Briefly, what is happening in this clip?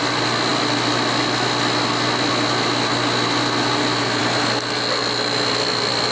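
1995 Sharp 10,500 BTU window air conditioner running, its Matsushita compressor humming steadily under the fan motor, which runs on newly replaced bearings, and the hiss of refrigerant moving through the lines.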